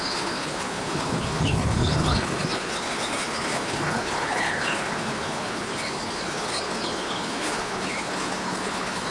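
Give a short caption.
Outdoor garden ambience: small birds chirping briefly here and there over a steady background hiss.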